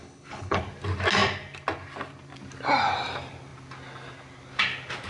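Metal clunks, clicks and a short scrape as a pressure switch is handled and turned by hand, threading onto its brass fitting on a compressor tank. The loudest knock comes about a second in. A faint steady low hum runs underneath.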